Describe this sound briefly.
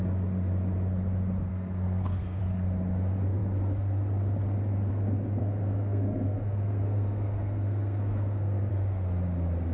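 Engine of a rigid inflatable boat running steadily at speed: a loud, constant low drone.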